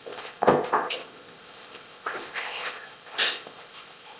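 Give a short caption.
Four kitchen knocks and clatters of things being handled, such as a drawer or cupboard and dishes.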